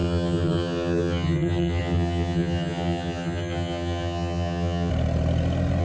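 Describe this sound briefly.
VST Zetor 5011 tractor's three-cylinder diesel engine running steadily under load while pulling a tine cultivator through dry field soil. Its pitch wavers slightly a few times.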